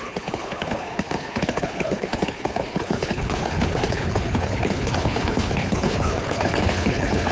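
Outdoor crowd ambience: a murmur of distant voices over a low rumble, with many small clicks and crackles. The low rumble grows louder about three seconds in.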